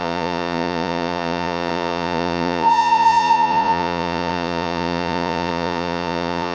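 A train horn sounds one blast of just over a second, about two and a half seconds in, over the steady running noise of a train rolling slowly along a station platform.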